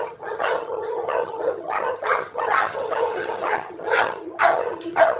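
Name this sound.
dog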